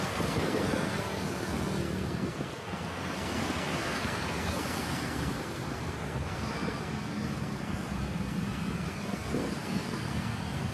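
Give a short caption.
Busy city street traffic: motor vehicles passing close by one after another, engine noise swelling and fading over a steady roadway hum.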